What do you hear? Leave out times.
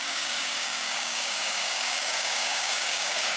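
Turbocharged International 766 pulling tractor running flat out under load while dragging the sled.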